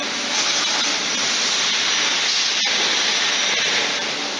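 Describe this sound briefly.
Three-phase industrial vacuum cleaner running with a steady suction hiss as its floor nozzle picks up chips and spilled liquid, with a few brief louder rushes.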